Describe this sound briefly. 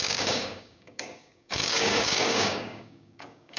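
Cordless impact wrench running down the bolts of a front disc brake caliper bracket.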